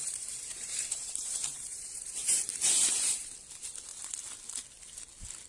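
Dry leaf litter and twigs rustling and crackling in a few short bursts, loudest about two and a half seconds in, then quieter.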